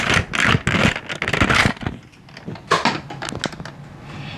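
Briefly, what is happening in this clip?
Handling noise from a phone moving against a plastic Nerf blaster.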